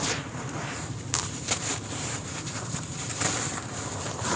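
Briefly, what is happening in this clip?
Hands crumbling lumps of dry clay soil, the dry dirt crackling and trickling as it falls, with several sharper crunches along the way.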